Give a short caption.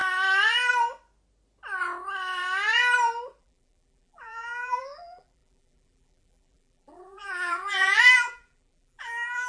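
A domestic cat meowing over and over.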